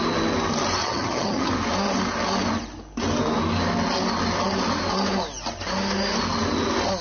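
Electric blender running, grinding boiled rice for kheer, in bursts with short stops about two and a half seconds in and near the end.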